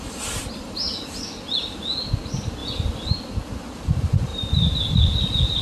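Small forest songbirds calling: a run of short chirps, then a high, rapid trill near the end. Low gusts of wind rumble on the microphone, growing stronger in the second half.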